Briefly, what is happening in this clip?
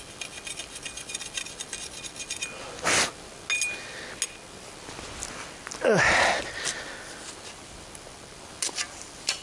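Metal hand tools clinking, rattling and knocking as they are gathered up and put away.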